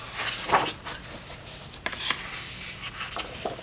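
Thick, heavy paper pages of a hardback coloring book being turned and smoothed by hand: dry rustling and sliding swishes, with a sharp rustle at the start and another long swish about two seconds in.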